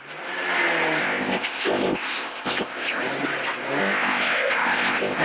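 Opel Ascona rally car's engine, heard from inside the cabin, accelerating hard out of a slow T-junction right turn. It starts quieter, then the revs climb and drop repeatedly as it pulls up through the gears.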